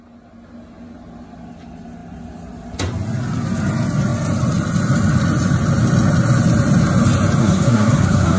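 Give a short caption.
Pit Boss pellet grill's fire running with the lid open.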